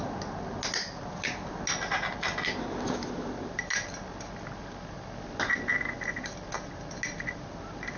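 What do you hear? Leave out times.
Circlip pliers and a steel circlip clicking and scraping against a pit bike's splined kickstart shaft as the circlip is fitted over the spring and spacer. The clicks are small, light and irregular.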